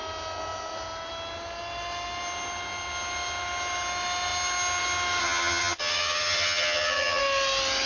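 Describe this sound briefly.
Electric motor and propeller of an RC Pushy Cat model jet whining in flight, a steady high multi-tone whine.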